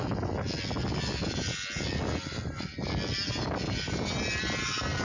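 Control-line stunt model airplane flying its aerobatic pattern, its motor droning steadily as it circles, with wind buffeting the microphone.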